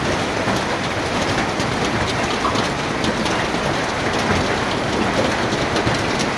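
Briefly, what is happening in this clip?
Heavy rain mixed with hailstones pelting down: a loud, steady hiss with many sharp little ticks of hail striking the roofs and street.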